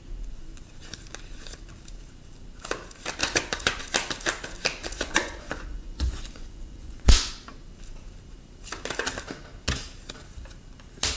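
Tarot cards being shuffled and handled on a wooden table: a run of rapid flicking clicks about two and a half seconds in, then one sharp, much louder slap or snap about halfway through, and a few more card clicks near the end.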